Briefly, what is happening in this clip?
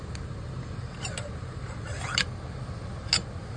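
Steady low rumble.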